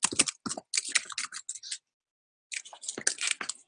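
Computer keyboard keys typed in two quick bursts of clicks with a short pause between, as the tmux prefix key combination is pressed again and again without response.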